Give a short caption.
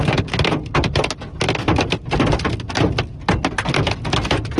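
Pea-sized to golf-ball-sized hail hitting the roof and windshield of a moving vehicle, heard from inside the cabin: a dense, irregular clatter of hard impacts that keeps on throughout.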